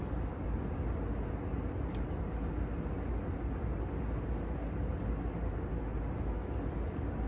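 Steady low cabin noise of an airliner in cruise flight, the engines and rushing air heard from inside the cabin near a window.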